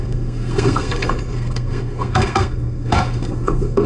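A handful of small metal clicks and clinks as a jet ski trim cable's threaded end fitting is handled and twisted loose from the trim motor housing, over a steady low hum.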